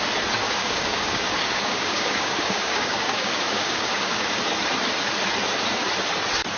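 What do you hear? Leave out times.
Steady rushing of running water.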